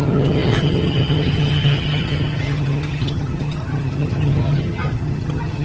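Low, steady rumble of a motor vehicle's engine, with a faint thin high whine over the first half.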